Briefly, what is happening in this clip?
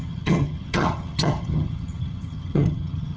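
A broad-bladed chopping knife striking and hewing the edge of a wooden board held upright on a bench, splitting off chips.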